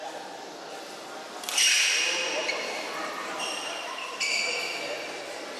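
A badminton rally in a large echoing hall: a sudden sharp sound about two seconds in and another near four and a half seconds, each followed by high-pitched squeaks, with voices around the court.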